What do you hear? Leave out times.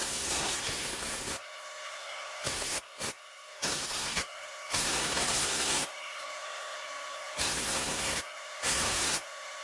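MIG welder arc on mild steel.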